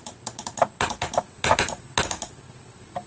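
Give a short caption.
Computer keyboard typing: rapid, irregular key clicks in clusters.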